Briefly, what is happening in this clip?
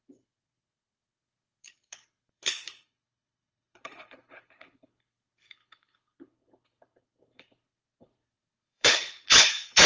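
Cordless DeWalt impact driver tightening bolts into a wooden stool frame in short trigger bursts.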